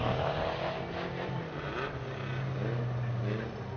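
Suzuki Jimny rally car's engine revving as it drives off-road, its pitch rising and falling several times as the driver works the throttle and gears. A steady low hum runs underneath.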